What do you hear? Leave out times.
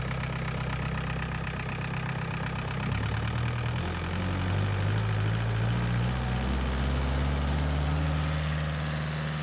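Engine running at steady revs while barley is augered into a road-train trailer.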